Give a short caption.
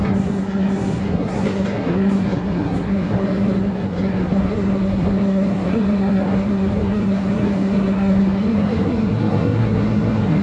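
Comeng/Clyde 3000 series diesel railcar standing at a platform, humming steadily as it idles.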